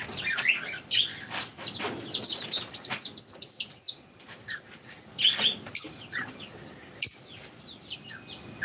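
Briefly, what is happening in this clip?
Lovebirds chirping with many short, high calls, often overlapping, mixed with wing flutters as birds move about the aviary.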